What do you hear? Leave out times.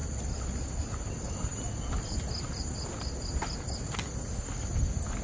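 Steady high-pitched insect chorus, with the walker's footsteps tapping irregularly beneath it.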